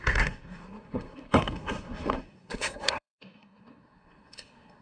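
Several short handling noises in the first three seconds, then a sudden cut to faint room tone.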